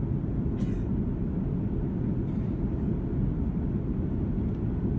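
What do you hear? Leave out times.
Steady low rumble of an Airbus A330's engines and rushing air, heard inside the cabin during the climb after takeoff. A few faint clicks show over it.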